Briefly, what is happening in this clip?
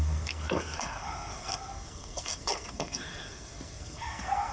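Knocks and scrapes as a plastic fiber optic splice closure and a concrete block are handled on concrete.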